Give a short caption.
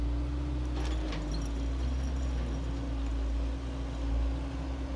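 Diesel engines of a crawler excavator and a loaded dump truck running, a steady low rumble with a hum that wavers up and down, and a few scattered knocks.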